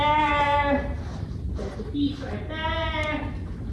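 A woman's voice calling two long drawn-out cues to a dog, each held at a steady pitch: the first lasts about a second at the start, the second is shorter, about three seconds in.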